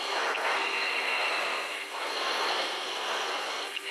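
Slow breathing on an open aircraft intercom, about one breath every two seconds, over a steady hiss with faint steady tones.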